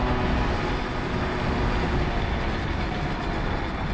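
Simson moped's two-stroke single-cylinder engine running under way, with heavy wind rumble on the helmet camera's microphone.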